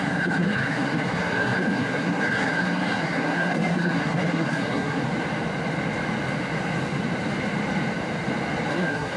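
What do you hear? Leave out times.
Running sound heard inside a Rinkai Line 70-000 series trailer car, an unpowered car with no motor whine.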